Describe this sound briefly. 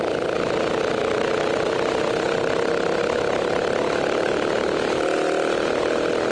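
Rental kart's engine running at racing speed, heard close up from the driver's seat.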